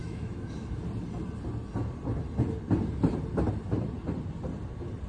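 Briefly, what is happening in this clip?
NICTD South Shore Line electric train cars rolling past at close range: a steady rumble of steel wheels on rail.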